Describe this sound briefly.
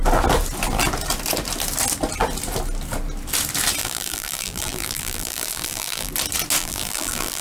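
Plastic shrink wrap being torn and crinkled off a sealed trading-card box, with irregular crackles and a few sharper ones.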